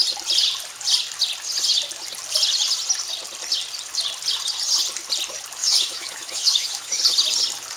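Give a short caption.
Baby sparrows chirping continuously, many rapid high chirps overlapping with hardly a pause.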